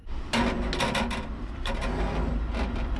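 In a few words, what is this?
gas oven igniter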